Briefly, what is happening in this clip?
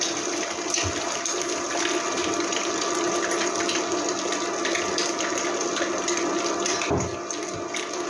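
Egg frying in hot oil in a non-stick pan: a steady sizzle with frequent small pops and crackles, over a steady hum.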